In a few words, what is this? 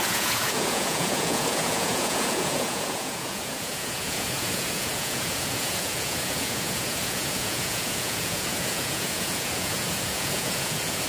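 stream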